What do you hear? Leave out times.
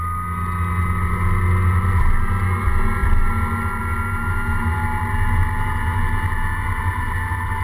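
Yanmar 370 hp V8 diesel pushing an XO 270 RS along at speed: a deep, steady engine note with a high whine over it and water rushing past the hull.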